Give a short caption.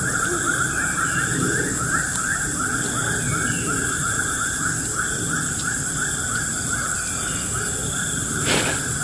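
Steady dusk chorus of small calling animals: a dense, unbroken trill of many rapid chirps.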